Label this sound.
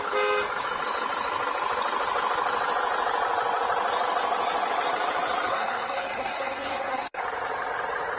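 RC truck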